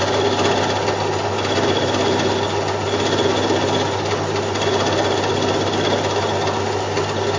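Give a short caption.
Home-built Gingery milling machine running.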